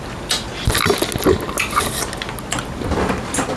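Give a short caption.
Close-miked eating sounds.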